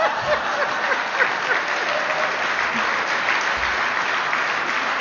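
Audience applauding steadily, with some laughter mixed in over the first two seconds.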